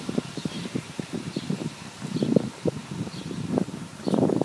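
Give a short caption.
Wind buffeting the phone's microphone in irregular gusts, a rough low rumble with many short thumps.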